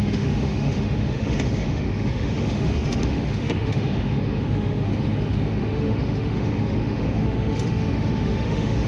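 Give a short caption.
Steady engine and tyre noise of a car driving on a wet road, heard from inside the cabin.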